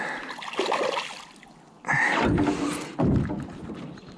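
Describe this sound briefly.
Water splashing and sloshing as a hooked salmon thrashes at the surface beside a small boat, with several thumps.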